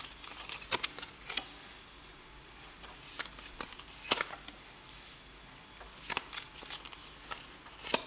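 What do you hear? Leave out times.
Oracle cards being drawn from a hand-held deck and laid one at a time onto a cloth-covered table: soft, irregular clicks and slaps of card stock, sometimes two in quick succession, with quiet gaps between.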